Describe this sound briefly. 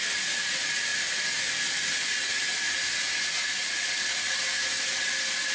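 Vertical band saw running and ripping a timber plank lengthwise as it is pushed along the carriage: a steady high whine over a constant hiss.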